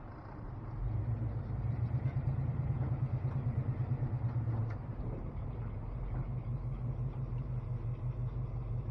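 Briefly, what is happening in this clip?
1978 Chevrolet pickup's engine running as the truck is driven through snow, heard from inside the cab.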